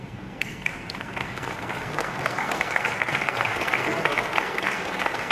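Audience clapping, starting abruptly about half a second in, building to its loudest midway and then easing off.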